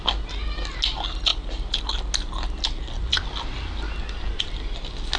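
Close-up chewing and biting of raw cucumber: irregular crisp, wet crunches, the sharpest about a second in, with a short hissing bite or breath near the end.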